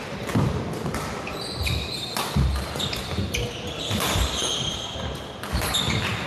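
Badminton rally: rackets smack the shuttlecock four times, about every two seconds, while shoes squeak and stamp on the court mat in between.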